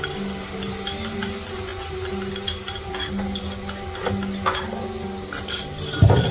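Spiced yogurt-and-onion masala sizzling as it fries in a pan, with a spoon stirring and scraping through it. A louder clunk comes a little over six seconds in.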